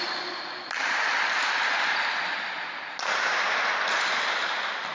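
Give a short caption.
Paleta cuir rally.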